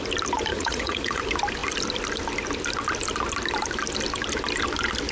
moss garden, Studenice, Slovenija - soft green, water
Poljčane, Slovenia, 2 August 2015